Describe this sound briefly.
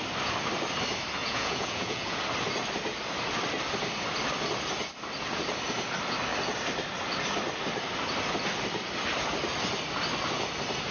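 Container flatcars of a long electric-hauled freight train rolling past: a steady, loud rumble of wheels on rail, with repeated short high-pitched bursts from the running gear.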